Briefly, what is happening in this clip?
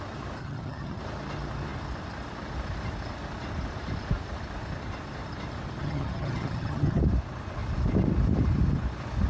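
Outdoor ambience with irregular heavy low rumbles near emergency vehicles.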